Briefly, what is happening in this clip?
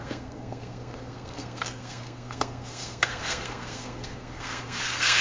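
Scrubbing a tiled floor by hand.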